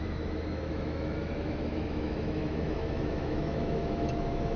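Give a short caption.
Cessna Caravan's Pratt & Whitney PT6 turboprop engine starting up in the cockpit: a whine rising steadily in pitch as the engine spools up and the propeller begins to turn.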